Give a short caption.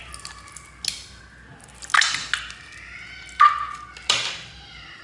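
Slime squelching and popping as a mesh stress ball full of slime is squeezed, the slime oozing through the net and dropping onto a tray of slime.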